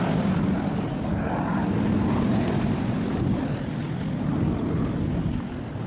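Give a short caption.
An aircraft passing over.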